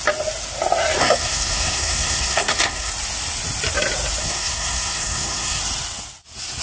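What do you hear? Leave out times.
Diced vegetables frying in oil in a skillet over wood embers, a steady sizzle with sauce just added.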